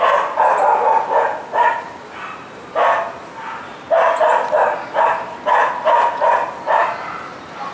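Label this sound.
dog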